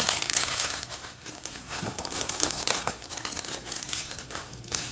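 Crumpled newspaper packing and plastic sample packets crinkling and rustling as hands dig through a cardboard shipping box, an irregular crackle.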